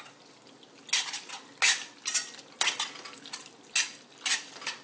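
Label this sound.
spoon stirring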